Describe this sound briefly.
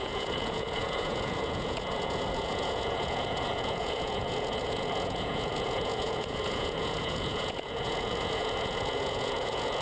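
Steady rush of wind and tyre noise on a handlebar-mounted GoPro as a Ritchey Breakaway road bike descends at speed on asphalt.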